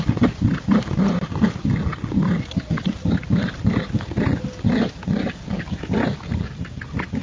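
Dogs growling in play over a tug-of-war toy: a fast string of short, rough growls, several a second.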